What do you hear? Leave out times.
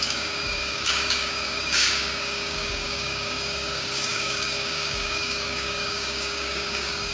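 Water poured from a plastic bucket into a bucket of joint compound to thin it, with a few short clatters of the buckets being handled. A steady hum runs underneath.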